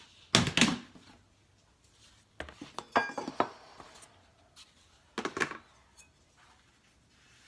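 Aluminium scoop and plastic storage tubs being handled: three short bursts of knocking and rattling, the loudest about half a second in, the middle one with a brief metallic ring as the scoop is picked up.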